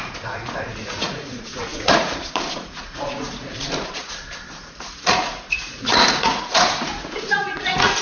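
Badminton rackets striking a shuttlecock in a doubles rally: a sharp smack about one and a half seconds in, then a quick run of hits around six to seven seconds, echoing in a large hall.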